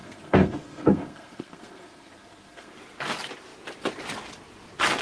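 Two dull knocks about half a second apart, then two short bursts of rustling.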